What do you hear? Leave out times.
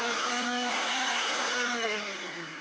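Shark NZ801UKTSB upright vacuum cleaner running steadily, its motor whine over a rushing hiss of air.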